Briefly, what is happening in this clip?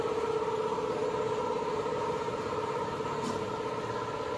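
A Richpeace CNC pattern sewing machine running steadily as it stitches a quilted pattern into a leather seat-cover panel held in a template frame. It is a continuous mechanical hum with a few faint clicks scattered through it.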